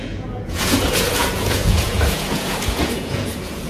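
Rustling and handling noise from a padded jacket and a hand-held camera being moved, with small clicks and a few low thumps.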